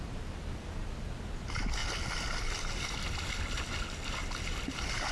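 Water splashing and sloshing against a kayak, starting with a sudden knock about one and a half seconds in and lasting a few seconds before it stops near the end. A low rumble of wind on the microphone runs underneath.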